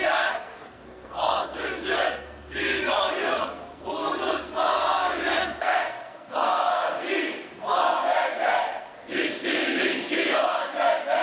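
Crowd of protesters shouting slogans together in short, loud phrases, one after another with brief gaps.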